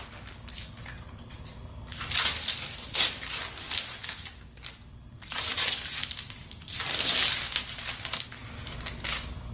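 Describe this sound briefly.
Blue painter's tape being peeled off a chair back's cane webbing and frame in several pulls.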